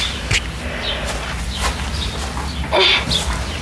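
A horse gives one short breathy snort about three seconds in, with a faint sharp click about half a second in.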